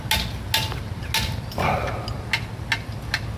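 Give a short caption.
Hand come-along ratchet clicking as its lever is worked to tension the rope: sharp single clicks and pairs, irregular, with pauses between strokes.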